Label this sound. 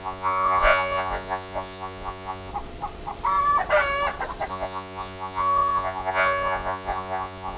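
bird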